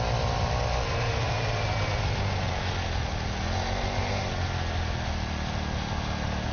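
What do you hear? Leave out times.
Small engine of a mini dirt bike running under way as it is ridden, its pitch rising and falling as the rider speeds up and eases off.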